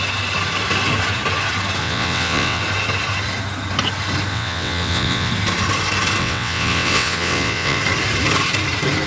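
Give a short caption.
Wood lathe running with a steady low hum and a whine that drifts slightly in pitch, while a hand-held steel scraping tool cuts into the spinning wooden spindle with a continuous rasping of cutting, swelling and easing as the tool is pressed in.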